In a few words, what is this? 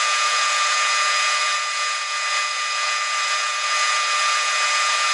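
metal lathe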